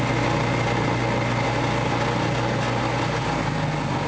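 DuraTest alternator tester's drive motor spinning a GM alternator under bench test: a steady, loud mechanical drone with a low hum. The alternator under test is the one suspected of no longer charging the car's battery.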